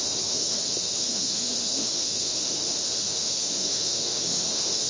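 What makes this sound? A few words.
insects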